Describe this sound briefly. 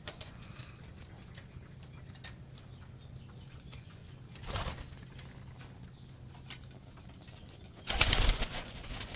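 Racing pigeons in a loft.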